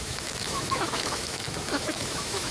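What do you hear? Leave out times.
Hens clucking in short, scattered calls inside a chicken tractor as it is dragged across clover.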